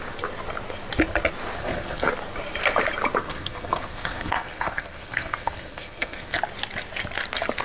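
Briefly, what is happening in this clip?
Doberman pinscher eating raw meat off a plate: many irregular sharp crunches and clicks of biting and chewing.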